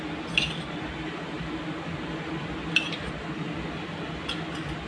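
Metal spoon scooping mayonnaise from a small bowl into a stainless steel mixing bowl: three light clinks of spoon on metal, spread across a few seconds, over a steady low hum.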